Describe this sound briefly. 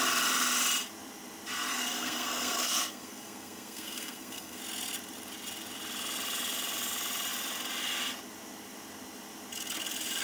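Wood lathe running with a steady hum while a detail gouge cuts a spinning maple blank.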